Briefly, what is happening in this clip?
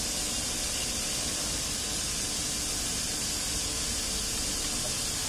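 A steady, even hiss over a low rumble, with no distinct knocks or tool sounds.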